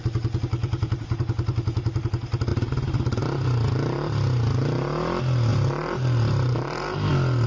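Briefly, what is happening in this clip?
Yamaha MT-15's single-cylinder engine through an aftermarket slip-on exhaust, idling steadily with a fast, even pulse.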